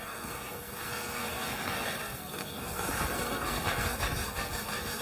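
Wet rag scrubbing over a concrete floor, a soft uneven rubbing, wiping up spilled water-based paint, over a faint steady background hum.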